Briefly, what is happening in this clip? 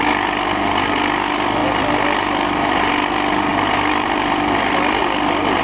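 An electric grinding wheel for shaping young coconuts runs with a steady hum.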